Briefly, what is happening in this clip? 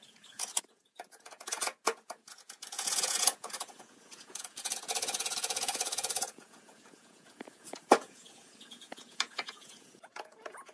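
Pine boards scraping and knocking against steel bar clamps and the workbench as they are pushed and shifted into line for edge-gluing. The scraping comes in several bursts of rapid scratchy clicking, with single knocks in between.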